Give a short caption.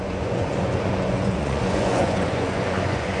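Longboard wheels rolling over a concrete garage floor.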